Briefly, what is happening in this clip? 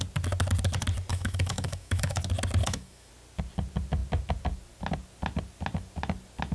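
Laptop keys and trackpads of the Razer Blade 15 Advanced and ASUS ROG Zephyrus G15 being typed on and clicked in turn. Stretches of fast, dense key clatter alternate with sparser, slower clicking.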